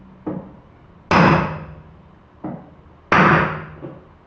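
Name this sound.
strikes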